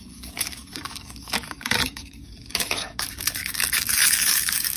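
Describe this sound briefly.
Small plastic toy packaging being unwrapped by hand.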